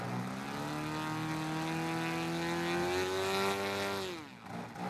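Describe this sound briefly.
Large petrol engine of a 50%-scale clipped-wing Piper Cub RC model running while the plane is held on the ground, revved up and dropped back a couple of times.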